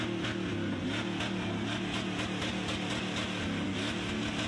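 Pickup truck engine running steadily up close, with a regular ticking about five times a second.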